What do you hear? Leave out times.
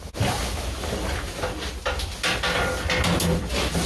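Intermittent clinks, knocks and rattles of steel as a perforated-mesh grill with an angle-iron frame is fitted and bolted onto a tractor's front brush guard.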